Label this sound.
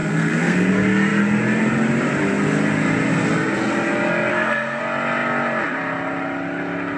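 pickup truck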